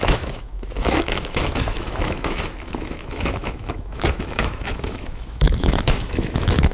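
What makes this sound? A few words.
plastic bag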